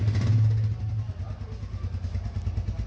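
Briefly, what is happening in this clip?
Royal Enfield Meteor 350's single-cylinder engine running at low revs, its exhaust giving a steady low, fast-pulsing beat with a few brief swells.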